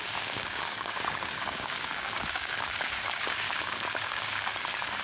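Pork cheek deep-frying in a wok of hot oil: a steady sizzle thick with small crackles and pops as the scored skin crisps.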